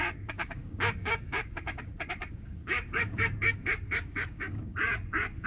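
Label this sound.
duck call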